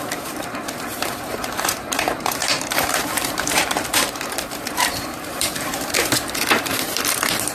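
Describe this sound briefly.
Plastic bubble wrap crinkling and rustling as it is pulled apart and unwrapped by hand, with many irregular sharp crackles.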